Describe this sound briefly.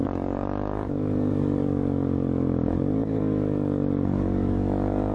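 2017 Husqvarna 701 Supermoto's single-cylinder engine ridden hard through the gears.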